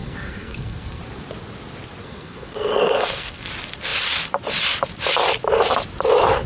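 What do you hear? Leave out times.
Stone roller rolled back and forth over whole coriander seeds on a flat stone grinding slab, crushing them.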